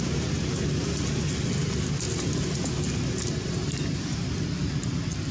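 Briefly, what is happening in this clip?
Dry fallen leaves crackling and rustling in short scattered bursts over a steady low rumble, as macaques move over leaf-littered ground.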